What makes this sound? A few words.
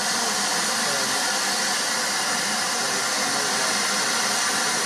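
steam locomotive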